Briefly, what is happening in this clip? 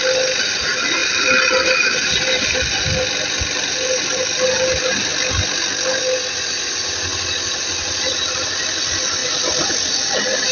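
A few knocks.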